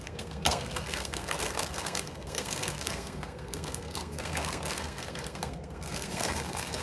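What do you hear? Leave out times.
Plastic produce bag of broccoli and cauliflower crinkling and rustling as it is cut open and emptied by hand, with scattered light clicks and taps as the knife is set down and florets land on the cutting board.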